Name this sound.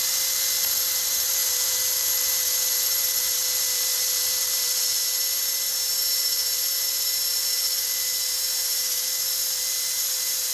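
drill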